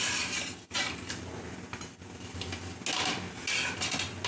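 Fried fish pieces being scraped off a plate with a metal spatula into a wok of boiling curry gravy. The gravy gives a steady bubbling hiss, with a few sharp scrapes and clinks of the spatula on the plate and wok in the second half.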